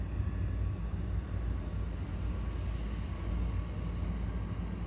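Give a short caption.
Floatplane's propeller engine droning steadily as it takes off across the water, over a low rumble.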